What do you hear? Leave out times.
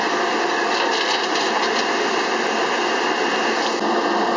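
An engine running at a constant speed with a steady droning hum.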